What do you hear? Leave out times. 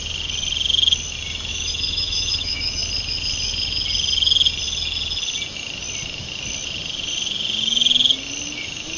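Night insects, crickets, chirping in a steady repeating pattern.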